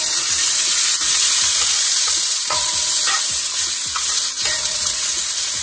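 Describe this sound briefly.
Chopped onions and thyme frying and sizzling in a metal pot on medium heat, with a metal spoon knocking against the pot a few times, some knocks ringing briefly.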